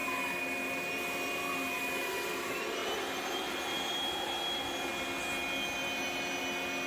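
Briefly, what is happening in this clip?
Shop vacuum running steadily together with a drywall dustless sander on low speed, sanding the painted boat bottom with 60-grit paper; the sander's whine dips and rises again now and then as the pad is worked over the hull.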